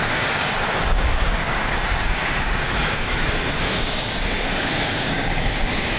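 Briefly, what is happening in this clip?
Turbofan engines of a three-engined business jet idling while it stands on the taxiway: a steady rush with a thin high turbine whine over it.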